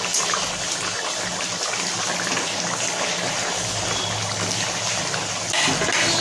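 Spiced curry gravy boiling in a kadai, a steady bubbling with a faint low hum beneath it. About five and a half seconds in come two short, sharp sounds.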